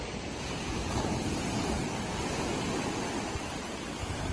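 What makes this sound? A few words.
waves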